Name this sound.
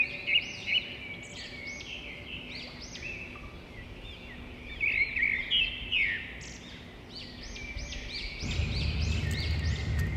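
bird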